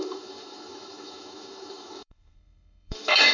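A single faint knock as marinated chicken is tipped from a plastic container into a nonstick frying pan, over a faint steady background hum. The sound drops out completely about two seconds in.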